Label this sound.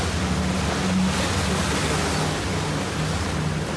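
motorboat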